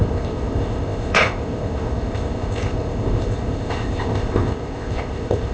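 Kitchen handling of a clay pot of congee: a ladle stirring and knocking in the pot, with one sharp clank about a second in and a few lighter knocks, over a faint steady hum.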